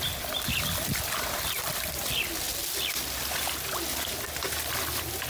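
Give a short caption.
Muddy ditch water sloshing and splashing as a person wades through it and works in it with his hands.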